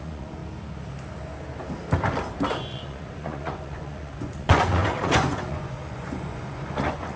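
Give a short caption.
Kobelco hydraulic excavator's diesel engine running steadily.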